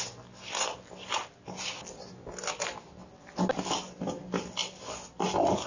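Hand kneading whole wheat flour and water into dough in a stainless steel bowl: irregular short rubbing and squishing strokes of dough against the bowl, louder and closer together from about halfway through as the dough comes together.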